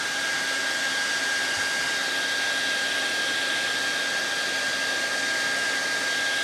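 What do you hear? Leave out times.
Hair dryer running steadily: a rushing hiss of blown air with a steady high whine from its motor.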